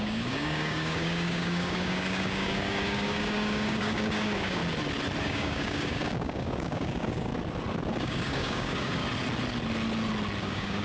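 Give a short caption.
Stinger dirt-track race car's engine running hard, heard from inside the cockpit over heavy road and wind noise.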